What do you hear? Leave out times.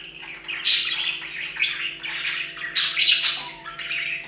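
Budgerigars chattering: a fast, continuous run of chirps, warbles and squawks.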